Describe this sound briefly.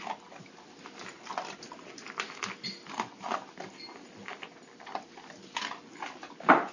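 Two dogs, a Doberman pinscher and an American Staffordshire terrier, eating dry kibble from one bowl: a steady, irregular run of crunches and clicks from chewing and from muzzles in the food.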